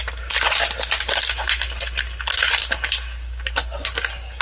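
Foil booster-pack wrapper crinkling and rustling in irregular bursts as hands try to tear the trading-card pack open, dying down near the end.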